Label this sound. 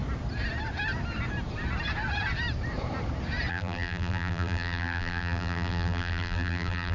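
snow goose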